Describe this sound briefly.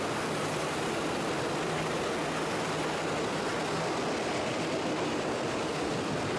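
JR West 221 series electric train running through the station without stopping.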